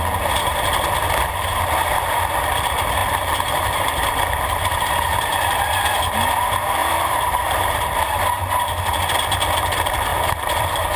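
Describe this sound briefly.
Off-road race vehicle's engine running hard and steady, heard from inside the open roll-caged cab, mixed with the noise of driving over a rough dirt track.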